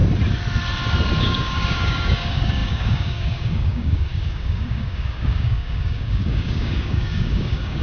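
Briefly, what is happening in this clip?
OMPHOBBY M4 Max electric RC helicopter running: motor whine and rotor-blade noise that shifts in pitch, over a heavy, steady rumble of wind on the microphone.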